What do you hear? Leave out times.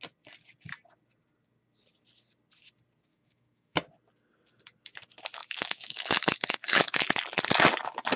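Foil wrapper of a Topps baseball card pack being torn open and crinkled.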